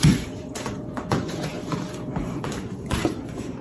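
A person chewing a mouthful of creamy scalloped potatoes: a sharp lip smack just after the start, then scattered soft mouth clicks.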